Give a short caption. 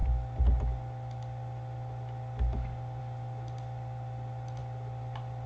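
Scattered computer keystrokes and mouse clicks, with a few dull knocks, over a steady electrical hum.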